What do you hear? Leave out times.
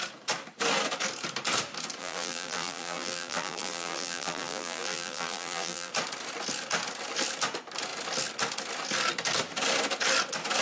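Mercedes-Euklid model 29 proportional-lever mechanical calculator being cranked by hand through an automatic division. Its gears and levers clatter continuously.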